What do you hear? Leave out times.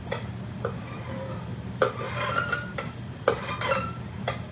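Scattered light metallic clinks and taps, each ringing briefly.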